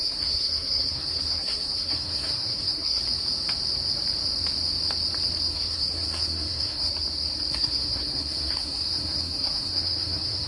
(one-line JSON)
{"title": "Shuishang Ln., Puli Township 桃米里 - Insects called", "date": "2016-09-19 05:44:00", "description": "Rain sound, Insects called\nZoom H2n MS+XY", "latitude": "23.93", "longitude": "120.91", "altitude": "679", "timezone": "Asia/Taipei"}